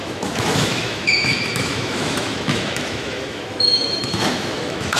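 Basketball bouncing and thudding on a hardwood gym floor, with knocks a few times and a louder one near the end. Two short, high, steady squeaks, typical of sneakers on the court, come about a second in and again near the four-second mark.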